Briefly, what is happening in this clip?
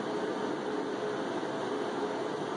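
Angle grinder running steadily against the steel shell of an old air tank, stripping off its paint: a steady whine over an even grinding hiss.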